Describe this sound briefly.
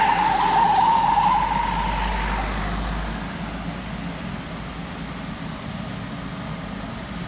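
Asphalt distributor truck running with a steady engine hum.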